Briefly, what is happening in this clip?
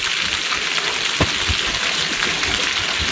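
Rainwater running over the granite of a mountain rock slide, a steady hiss.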